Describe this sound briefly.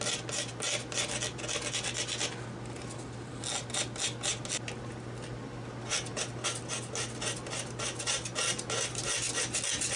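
A small knife scraping the barbs off a feather quill's shaft in fast, rasping strokes.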